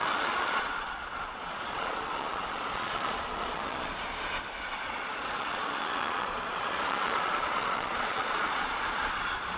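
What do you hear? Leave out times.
Intermodal freight train of pocket wagons carrying lorry semitrailers rolling past.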